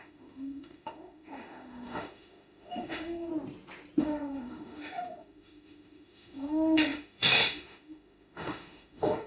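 Kitchen utensils clattering once, sharply and loudly, about seven and a half seconds in, with a few quieter knocks before it. Short voice-like sounds come and go in between.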